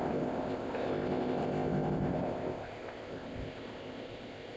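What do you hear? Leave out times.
Ocean surf breaking and washing in along the shore, with wind buffeting the microphone.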